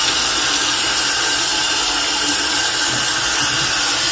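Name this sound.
faucet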